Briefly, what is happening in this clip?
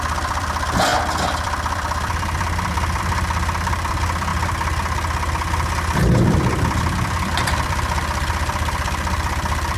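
Tractor engine idling steadily while the Amazone Grasshopper GHS 180 flail mower-collector is worked, with a few clanks and thuds from the machine.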